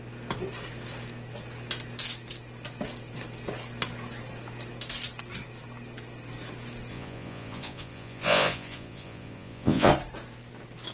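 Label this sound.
spoon and pot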